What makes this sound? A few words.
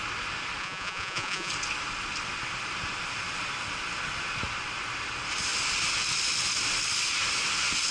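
fire hose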